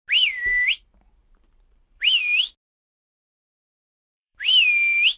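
A person whistling to call a dog: three short whistles about two seconds apart. Each one slides quickly up to a high note, dips to a steady held note, then flicks up again at the end.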